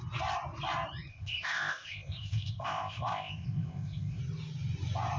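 A crow cawing repeatedly, short harsh caws mostly in pairs, over a steady low hum.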